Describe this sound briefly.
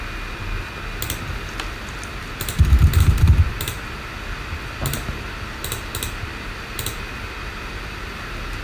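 Scattered single clicks of a computer mouse and keyboard, about a dozen, sharp and spread out, over faint room hum.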